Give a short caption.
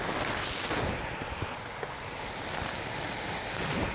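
Pot of cow-feet and corn soup boiling hard, a steady bubbling hiss.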